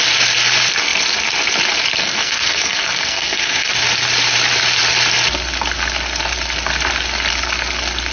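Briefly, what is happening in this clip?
Wooden chopsticks stirring a flour batter in a glass bowl, with light clicks and taps.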